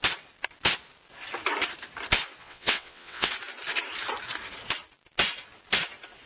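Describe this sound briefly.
Mallet blows on a length of angle iron laid over a copper tube, pressing a sheet-metal absorber fin to shape around the tube.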